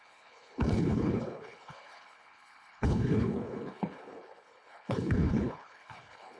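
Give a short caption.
Fireworks shells bursting overhead.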